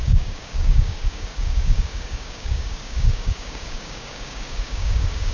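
Irregular low rumbles on the microphone over a faint steady hiss, the kind left by wind or handling on an outdoor recording.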